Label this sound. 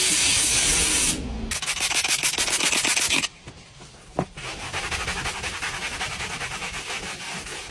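steam cleaner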